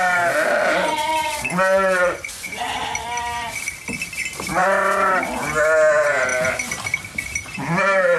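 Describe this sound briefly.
Sheep bleating over and over, a dozen or more loud calls one after another, some overlapping, each rising and falling in pitch.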